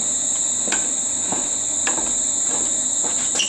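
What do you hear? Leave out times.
Steady, high-pitched chorus of insects chirring outdoors, with a few brief sharp sounds on top.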